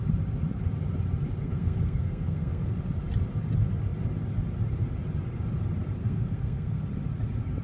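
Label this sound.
truck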